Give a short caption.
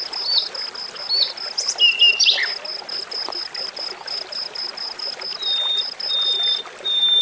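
Insects chirping in a steady, fast high-pitched pulse.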